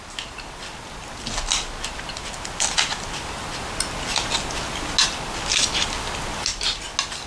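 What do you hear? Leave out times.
Metal forks clinking and tapping against ceramic bowls and plates while people eat, about a dozen sharp, irregularly spaced clicks.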